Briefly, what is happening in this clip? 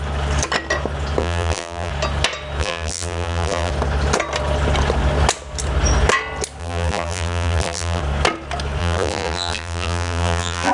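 Hatchet chopping and splitting thin wooden slats into kindling.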